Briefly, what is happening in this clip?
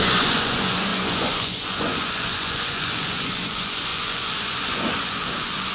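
Gravity-feed automotive paint spray gun, run on compressed air, hissing steadily as it atomises paint onto a truck's body panels.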